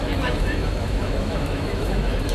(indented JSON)
{
  "title": "cologne, breite strasse, duMont caree, eisladen - cologne, breite strasse, dumont caree, eisladen",
  "date": "2008-08-02 14:33:00",
  "description": "starker andrang am eisladen, nachmittags\nsoundmap nrw: social ambiences/ listen to the people - in & outdoor nearfield recordings",
  "latitude": "50.94",
  "longitude": "6.95",
  "altitude": "57",
  "timezone": "Europe/Berlin"
}